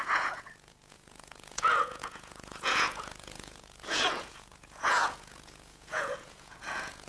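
Breathy gasps and heavy breathing of two people kissing: seven short breaths about a second apart, then they stop.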